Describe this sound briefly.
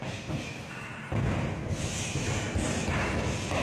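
Kicks and punches landing on a hanging heavy punching bag.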